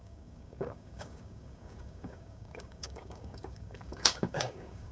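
A person drinking from a plastic bottle: quiet sips and swallows with scattered small clicks, and one sharper click about four seconds in.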